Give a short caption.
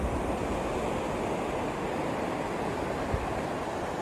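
Steady rushing of the Ulúa river in flood, a fast, muddy current spilling over its banks.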